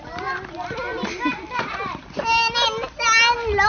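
Young children's high-pitched shouts and calls while playing, with long drawn-out calls in the second half.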